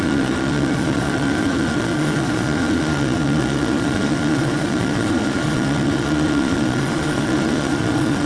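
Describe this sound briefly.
Rolls-Royce RB211 turbofan engines of a Boeing 757-200 heard inside the cabin during the climb: a steady drone with a low hum and a thin high whine.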